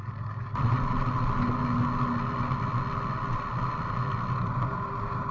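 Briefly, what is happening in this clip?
Wind rushing over a bike-mounted action camera's microphone.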